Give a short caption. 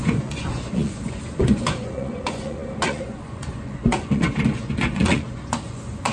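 Wok stir-frying over a high gas flame: a steady burner rush and the hiss of rice frying in sauce, with a steel ladle clanking and scraping against the wok.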